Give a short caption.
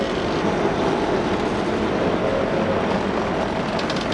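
Trieste–Opicina tram running on its steep cable-assisted section: a steady rumble of steel wheels on rail.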